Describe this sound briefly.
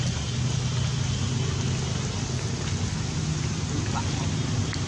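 Steady rain falling as an even hiss, with a few faint drop ticks and a low steady hum beneath it.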